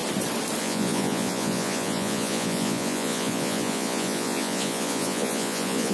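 Steady rain falling on waterlogged ground, paving and puddles, an even hiss, with a couple of faint taps near the end.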